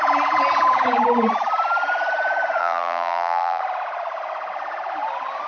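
Emergency-vehicle siren wailing in slow rise-and-fall sweeps, two cycles, with a rough, buzzy tone. It starts just after a brief dropout.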